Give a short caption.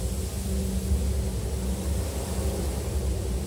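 Steady low drone of a spray booth's ventilation running, with a constant high hiss from a compressed-air spray gun in use.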